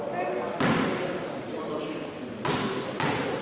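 A basketball bouncing on the wooden floor of a sports hall ahead of a free throw: one sharp bounce about half a second in and two more close together near the end, each ringing in the hall's echo, over players' chatter.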